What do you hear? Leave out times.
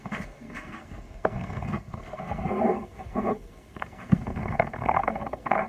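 Scratchy strokes of a drawing pen on paper, coming in short runs with brief pauses, with a few light knocks.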